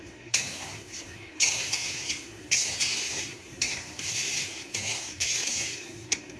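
Repeated metallic clattering and scraping, a sharp burst about once a second, over a steady low engine hum.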